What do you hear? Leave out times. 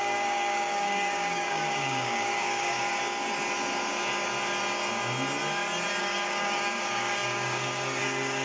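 CNC router spindle running steadily while cutting around a circle in MDF, with the dust-collection vacuum running through the dust shoe.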